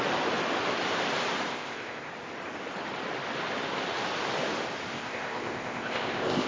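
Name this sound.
ocean waves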